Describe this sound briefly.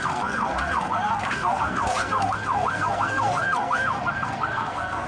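Emergency vehicle siren on a fast yelp.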